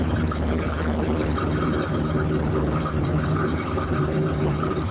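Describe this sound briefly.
Light aircraft's piston engine and propeller droning steadily in cruise, heard inside the cabin.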